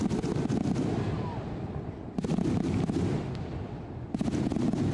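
Fireworks going off in three volleys of dense, rapid crackling: one starts right away, the next about two and a half seconds in, the last a little after four seconds in.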